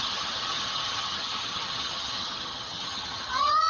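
Chicken strips and sliced bell peppers and onions sizzling steadily on a hot Blackstone flat-top griddle. Near the end a child's high-pitched voice cries out briefly, louder than the sizzle.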